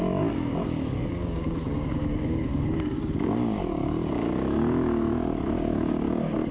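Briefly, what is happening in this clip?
Dirt bike engine under hard riding, its pitch rising and falling over and over as the throttle is opened and shut through the turns.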